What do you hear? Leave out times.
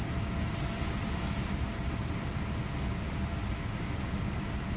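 Steady cabin noise of a Boeing 787-8 in flight, heard from a seat beside the wing: a deep even rumble of airflow and its GEnx-1B turbofan engines, with a few faint steady whining tones above it.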